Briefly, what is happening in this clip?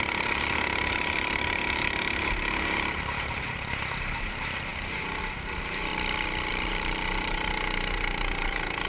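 Racing kart engine heard onboard, revving up as the kart accelerates and dropping back as the driver lifts for corners, several times over.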